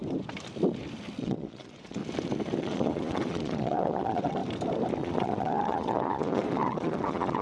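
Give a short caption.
Downhill mountain bike running fast over a dirt and rocky trail, with steady tyre noise and constant rattling and knocking of the bike over bumps.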